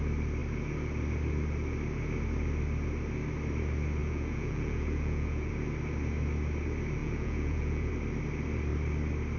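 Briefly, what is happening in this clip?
Carrier Comfort heat pump outdoor unit running.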